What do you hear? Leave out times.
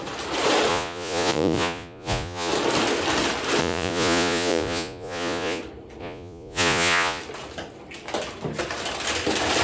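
Plastic packets of dry pasta rustling and crinkling as they are handled and packed into a kitchen drawer, in uneven swells with a few sharper knocks as packets are set down.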